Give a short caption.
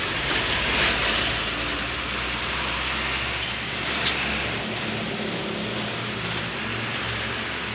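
Heavy cargo truck's engine running with road noise, heard from the open chassis right behind the cab; the engine note shifts up and down several times as the truck changes speed.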